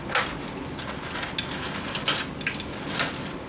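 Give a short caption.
Fingers crumbling and sprinkling gritty potting mix into a plastic plug-tray cell and pressing it down around a rooted willow cutting: irregular soft rustling and gritty crackles with scattered sharp clicks.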